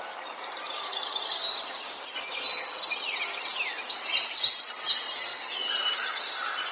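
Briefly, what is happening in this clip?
Songbirds chirping.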